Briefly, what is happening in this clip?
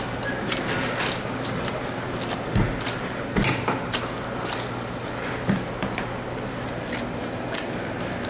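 Gloved hands pressing soft cookie dough and setting the pieces down on a parchment-lined metal baking tray: scattered soft taps and squishes.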